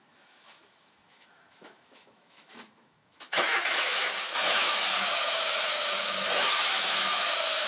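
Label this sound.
car engine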